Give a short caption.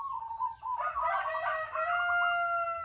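Caged zebra dove (perkutut) cooing.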